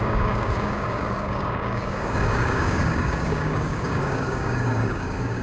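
Riding noise from an e-bike moving along a city street: a steady rush of wind on the microphone and tyres on asphalt, with a low engine hum from traffic.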